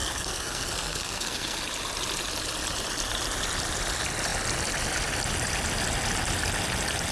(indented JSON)
{
  "title": "Jardim da Estrela",
  "description": "A recording made during a concert day in this park.",
  "latitude": "38.72",
  "longitude": "-9.16",
  "altitude": "85",
  "timezone": "Europe/London"
}